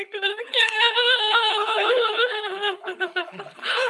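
A woman laughing hysterically: short bursts of laughter, then from about a second in a long, high-pitched, wavering laugh lasting about two seconds, then short bursts again.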